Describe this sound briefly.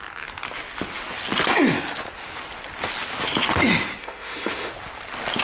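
Film fight sounds.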